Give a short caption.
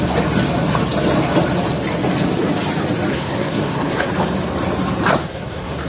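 Steady trickling and splashing of running water, with a couple of short knocks.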